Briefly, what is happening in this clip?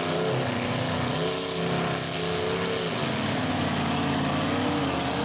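Engines of lifted, home-built mud trucks running hard through a mud pit, their pitch rising and falling with throttle and wheel spin.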